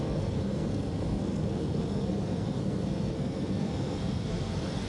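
Airbus A320 in flight on approach with flaps extended: a loud, steady rumble of airflow and engine noise, with a faint steady hum underneath.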